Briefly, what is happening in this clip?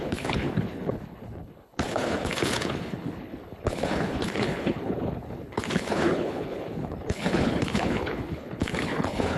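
Weco 'Blow Out' 27-shot firework battery firing.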